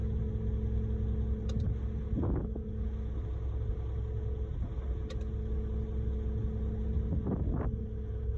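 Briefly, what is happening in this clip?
Concrete mixer truck's diesel engine idling steadily, a constant low hum.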